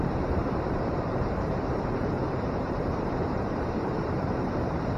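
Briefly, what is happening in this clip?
River water pouring over a weir and churning below it: a steady roar of rushing water, even and unbroken throughout.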